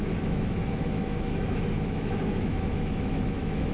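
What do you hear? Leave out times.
New Holland CR 5.85 combine harvester heard from inside its cab while harvesting: a steady drone of the engine and threshing machinery running under load, with several steady hum tones and no change in speed.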